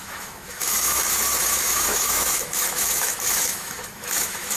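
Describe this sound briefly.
Industrial flat-bed sewing machine stitching fabric in runs.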